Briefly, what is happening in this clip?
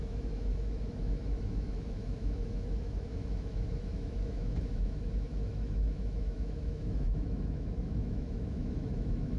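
Steady low rumble of a car driving on a wet highway, heard from inside the cabin: tyre and road noise with the engine beneath.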